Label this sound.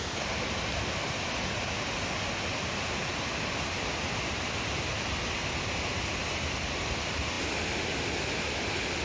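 waterfall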